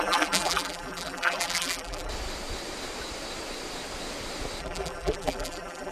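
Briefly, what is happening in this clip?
Feet wading through shallow, muddy water, with several short bursts of splashing and sloshing over a steady, trickling water background.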